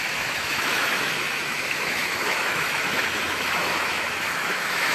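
Small Gulf of Mexico waves washing onto a sandy beach: a steady wash of gentle surf, with some wind on the microphone.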